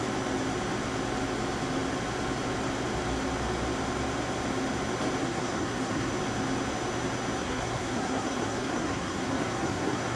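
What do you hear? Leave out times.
Okuma LB25 CNC turning center running a part program, its 40 HP spindle turning the chuck with a steady hum and a high whine.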